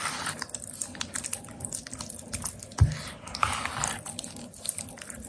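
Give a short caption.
Spatula stirring béchamel into puréed broccoli in a plastic bowl: faint wet squelching and scraping.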